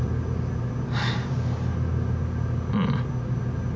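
Steady low hum in the recording, with a soft breath-like hiss about a second in and a brief murmur of a man's voice near three seconds.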